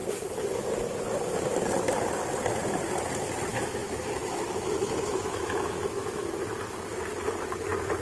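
Steady low rushing noise that wavers slightly, with no distinct knocks or voices.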